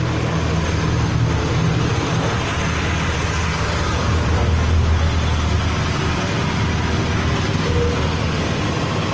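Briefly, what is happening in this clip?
Electric dough mixer running.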